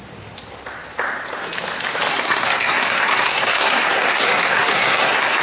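Audience applauding in a concert hall. It starts about half a second in and builds to full, steady applause.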